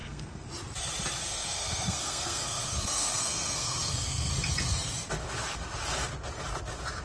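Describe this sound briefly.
Aerosol cleaner spray hissing in several short bursts.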